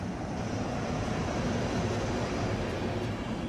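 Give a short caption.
ÖBB double-deck passenger train running past along the platform.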